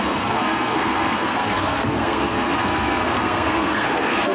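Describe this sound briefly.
Steady, loud rumble of a passing vehicle.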